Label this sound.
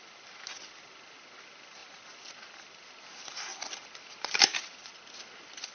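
card packet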